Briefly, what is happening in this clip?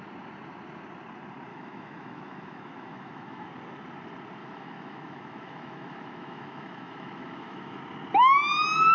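Fire engine idling with a steady rumble.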